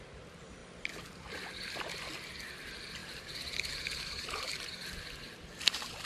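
Spinning reel being cranked as a small bluegill is reeled in, its gears giving a steady whirr. Near the end comes a short burst of sharp splashing and clicking as the fish is brought up.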